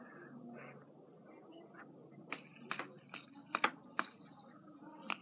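Nearly quiet at first, then from about two and a half seconds in several light, irregular clicks and taps of hands handling small hard objects.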